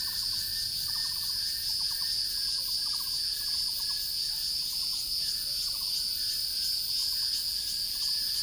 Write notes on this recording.
Morning in the mountains, Birdsong, Cicadas sound, Frogs sound, Traffic Sound